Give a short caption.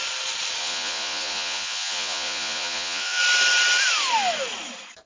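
Electric drill driving a homemade mini wood lathe, running steadily while a hand-held scraper cuts a spinning piece of horn.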